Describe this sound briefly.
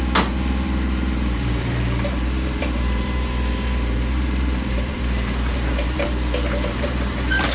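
Kubota KH-014 mini excavator's diesel engine running steadily.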